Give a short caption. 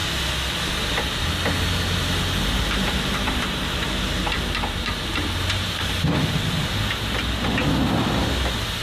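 Steady hiss of steam from a narrow-gauge steam locomotive standing steamed up, with scattered sharp metallic clinks and taps as crew work on its front end.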